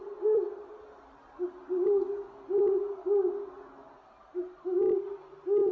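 A series of low hooting calls, one note after another in loose groups of two or three, most with a sharp click at the start of the note.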